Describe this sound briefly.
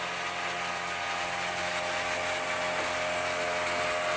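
An engine running steadily at one constant pitch, slowly growing louder.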